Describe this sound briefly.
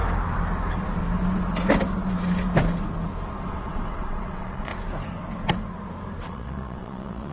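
Road traffic passing close by.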